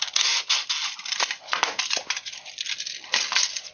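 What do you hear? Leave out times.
Cordless electric screwdriver running in repeated short bursts, backing out small T15 Torx screws from a headlight's LED bezel.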